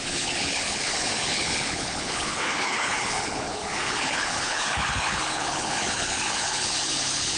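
LNER A4 steam locomotive blowing steam from its open cylinder drain cocks: a loud, steady hiss that surges twice, with a brief low thump about four and a half seconds in.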